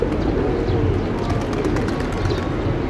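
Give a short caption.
A large flock of feral pigeons cooing together in a dense, continuous chorus, with scattered light clicks and a low rumble underneath.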